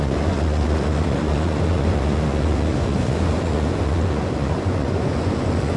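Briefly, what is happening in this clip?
Steady sea surf and wind, with a low rumble of wind buffeting the microphone.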